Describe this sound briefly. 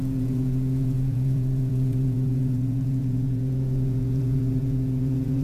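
Twin-engine Cessna's piston engines and propellers droning steadily in flight, heard from inside the cockpit as a loud, even, low hum.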